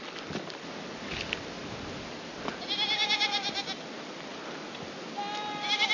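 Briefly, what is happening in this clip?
Footsteps crunching and brushing through dry grass and scrub, with a few sharp clicks.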